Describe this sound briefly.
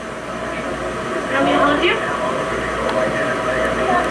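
Indistinct talking from several people over a steady low rumble of airport noise.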